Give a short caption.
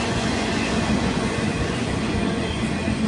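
Florida East Coast Railway intermodal freight cars rolling past at speed, a steady rumble with occasional clicks from the wheels.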